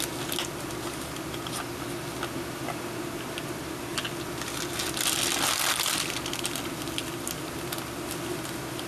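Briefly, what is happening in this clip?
A clear plastic bag worn over the hand as a glove, crinkling and rustling as the hand moves.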